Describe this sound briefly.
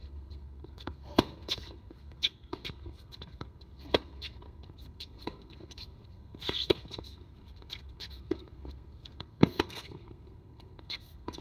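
Tennis play: irregular sharp knocks of a racquet striking the ball and the ball bouncing on court, several in quick succession at times.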